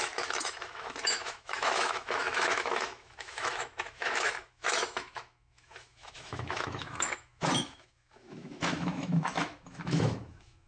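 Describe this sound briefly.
Metal blocks and bar offcuts clattering and clinking against one another as hands dig through a plastic crate full of them.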